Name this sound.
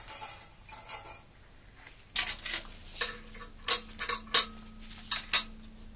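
power tool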